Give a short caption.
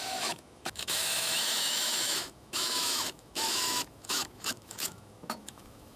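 Cordless drill driving screws into the wooden eave in about five short runs, its motor pitch rising as it spins up each time.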